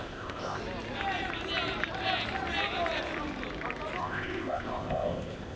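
Distant voices calling out across a football pitch, over low crowd noise.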